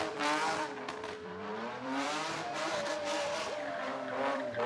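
BMW E30 sedan drifting in circles: its engine revs up and down over and over while the rear tyres squeal and scrub on the paving.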